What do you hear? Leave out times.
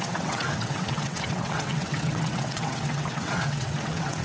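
Vermicelli simmering in a pan of boiling water, a steady bubbling crackle with many small ticks.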